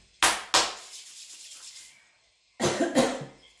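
A person coughing: two sharp coughs in quick succession about half a second in, then another cough about three seconds in.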